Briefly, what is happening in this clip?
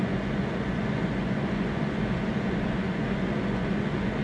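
Steady low diesel drone of a heavy truck idling close by, over the rolling noise of a long freight train's boxcars passing through the crossing.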